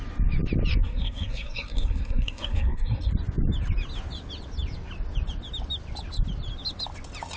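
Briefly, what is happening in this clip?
Young Plymouth Rock and Campine chickens peeping, with many short high chirps and some clucking.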